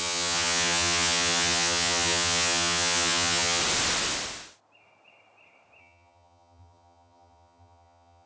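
Loud, steady TV-static hiss that cuts off abruptly about four and a half seconds in. It is followed by faint outdoor ambience with a quick run of four short high chirps.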